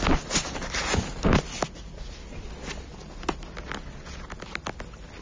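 Handling noise of a phone camera being gripped and set in place: a series of knocks and clicks, the loudest about half a second and just under one and a half seconds in, then scattered small ticks.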